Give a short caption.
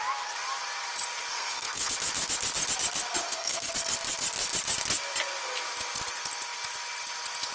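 Bare LS engine block being turned over on a steel engine stand.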